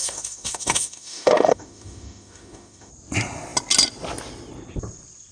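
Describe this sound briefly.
Scattered sharp metal clinks and clicks of wrenches and brass flare fittings being handled while the refrigerant line set is connected to the mini-split condenser.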